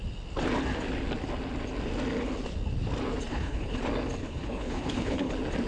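Commencal Meta TR full-suspension mountain bike rolling fast over dusty, rocky singletrack: steady tyre and trail noise with a low rumble.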